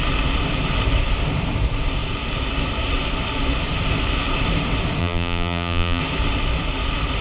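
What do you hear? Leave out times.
Steady wind rush buffeting a helmet-mounted camera's microphone while riding a motor scooter at speed, with the scooter's engine running evenly underneath.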